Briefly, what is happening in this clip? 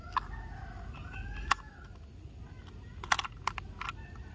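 Sharp plastic clicks and snaps as AA batteries are pressed into a toy train engine's battery compartment and the cover is fitted, in a few quick clusters. Birds call faintly in the background.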